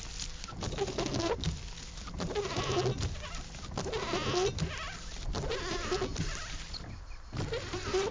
Sound effects > Vehicles
Ford 115 T350 - Windscreen wipers (wet)
115, Ford-Transit, August, France, A2WS, Single-mic-mono, Vehicle, 2003-model, Old, Van, 2003, Ford, T350, Tascam, SM57, FR-AV2, 2025, Mono